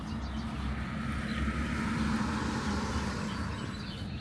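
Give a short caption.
Small songbirds chirping on and off over a low background rumble of the neighbourhood.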